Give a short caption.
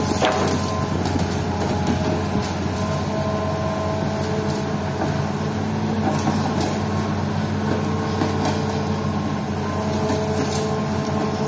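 Hitachi Zaxis excavator's diesel engine running steadily under load, with a hydraulic whine that comes and goes as the demolition pulverizer works.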